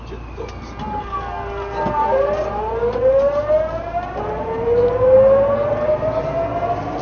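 Tokyu 9000 series electric train's VVVF inverter whine as the train pulls away and accelerates, heard inside the passenger car. A group of tones slides down, then a lower tone rises in three steps, falling back and climbing again each time, while the running noise grows louder.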